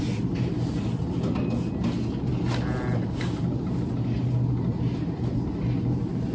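Steady low room hum with a few faint clicks and a brief soft rattle about two and a half seconds in.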